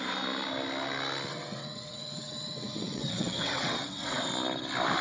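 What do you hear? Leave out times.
Electric T-Rex 700 RC helicopter in flight. Its rotor blades buzz and its motor and gears whine at a near-steady high pitch, with the head speed held by the governor at about 1850 rpm.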